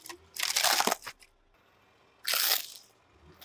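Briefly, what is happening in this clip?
Car tyre crushing plastic objects and a plastic bottle of liquid, heard as a series of short crunching and squirting bursts.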